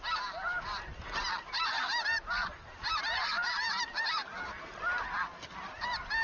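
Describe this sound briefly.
Large flock of snow geese calling, a dense chorus of many short overlapping honks that never lets up.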